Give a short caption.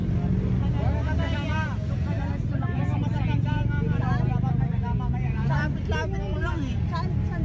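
Several people talking over one another, with the steady low rumble of a jeepney engine underneath, heard from inside the cabin.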